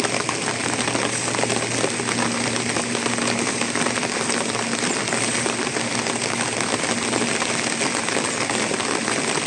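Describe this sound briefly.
Steady rain falling, an even crackling patter.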